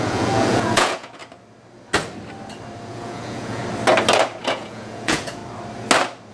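Metal bread-loaf pans knocking against a work surface and rack as freshly baked loaves are turned out: a series of sharp metallic knocks, about seven in all, the loudest about half a second in and a quick cluster past the middle.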